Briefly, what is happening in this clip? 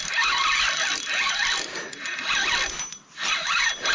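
Spinning fishing reel being cranked steadily as a hooked smallmouth bass is reeled in toward the kayak.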